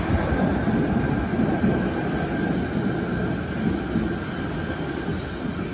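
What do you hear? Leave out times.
Fukuoka City Subway 3000A series linear-motor metro train running into the platform: a loud running rumble that fades steadily as it slows.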